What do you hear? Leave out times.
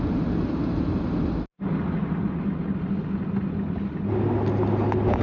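Ford F350 7.3 Powerstroke diesel running and road noise heard from inside the cab while driving on a highway.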